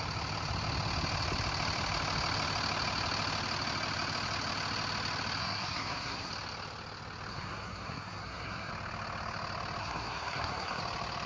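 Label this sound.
truck engine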